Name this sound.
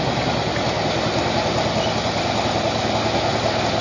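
engine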